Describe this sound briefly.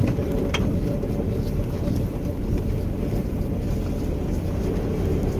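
Car driving along a sandy dirt forest track: a steady low rumble of tyres and engine.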